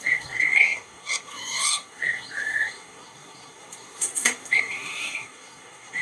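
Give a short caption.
Indian ringneck parakeets calling.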